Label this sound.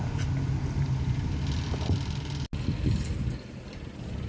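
traffic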